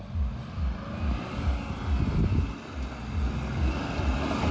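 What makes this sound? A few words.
SUV engine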